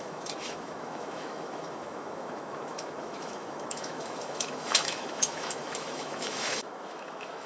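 Climbing hardware on a harness (carabiners and protection) clicking and clinking a few times as a climber moves, with the sharpest clink about four and a half seconds in, over a steady background rush.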